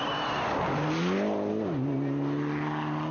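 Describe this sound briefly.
Rally car at speed sliding past on a snow stage.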